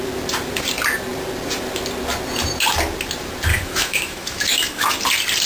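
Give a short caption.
Savannah cat batting at a goldfish in shallow bathtub water with its paw.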